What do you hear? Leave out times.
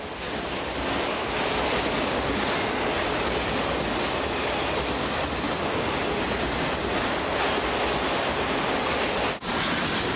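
Freight train cars rolling past: a steady rumble and clatter of steel wheels on the rails.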